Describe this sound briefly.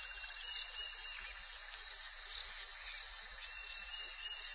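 Steady high-pitched chorus of night insects.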